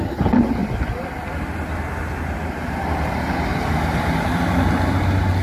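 A classic Morgan sports car's engine running at low speed as the car manoeuvres around the cones. The engine gets louder over the second half as the car passes close by. There is a single sharp thump about half a second in.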